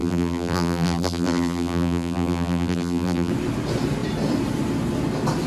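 Gas wok burner turned up: a loud low rumble starts suddenly about a third of half a second in and runs steadily, with a few light metal clinks of a spatula on the wok.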